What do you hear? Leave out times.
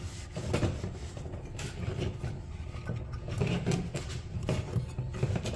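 Recoil starter of a Johnson 5.5 HP outboard being rewound by hand: the pulley is turned counterclockwise in its housing to wind up the recoil spring, giving rubbing and scraping sounds.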